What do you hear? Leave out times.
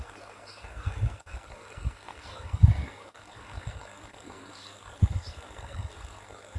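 Irregular low thuds and knocks of a stylus and hand working on a pen tablet while writing.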